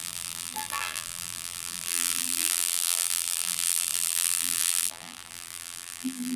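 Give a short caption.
Hot oil sizzling and frying in an iron wok over a wood fire.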